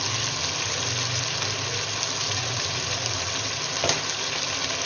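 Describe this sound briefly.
Chicken pieces frying in oil in a wok, a steady sizzle.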